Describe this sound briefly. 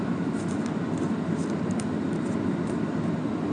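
Origami paper crinkling and rustling as it is handled and folded, in short crisp crackles scattered over a steady background hiss.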